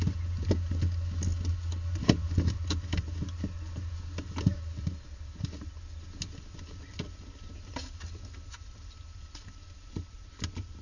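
Barn owl nestlings moving about inside a wooden nest box: irregular light taps, scratches and scrapes of feet and bodies on the floor litter and walls. A low steady hum runs under the first half and stops about five seconds in.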